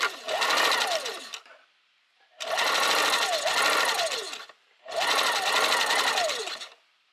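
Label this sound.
sewing machine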